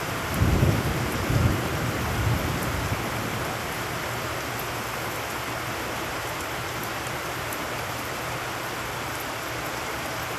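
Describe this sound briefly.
Steady rain falling on wet ground and puddles.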